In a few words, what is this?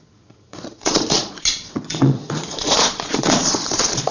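shrink wrap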